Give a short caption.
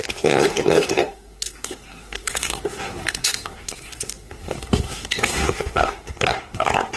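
Close-miked wet mouth sounds as coconut yoghurt is licked off fingers and eaten from the tub: a steady run of sticky lip smacks, sucking and tongue clicks.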